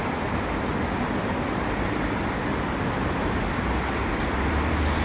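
Steady outdoor background noise with a low rumble that grows a little louder near the end, and a few faint, high bird chirps.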